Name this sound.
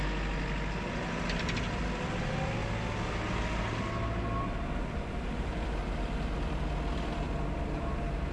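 vehicle engine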